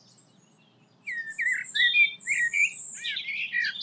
Soundscapes > Nature
An recording from RSPB Langford Lowfields. Edited using RX11.
birds, ambience, field-recording, outdoors, nature, rspb